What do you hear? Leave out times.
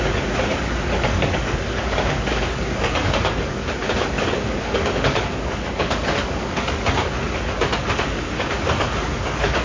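Miniature steam train running through a tunnel, its wheels clicking and clattering on the track.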